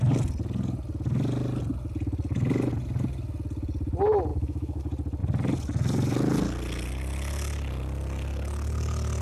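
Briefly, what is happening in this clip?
ATV engine revving in a series of throttle surges.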